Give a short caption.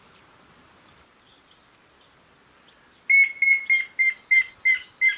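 Grey-headed woodpecker singing: five series of clear whistled notes, each a run of about six to ten evenly spaced notes that starts loud and fades away.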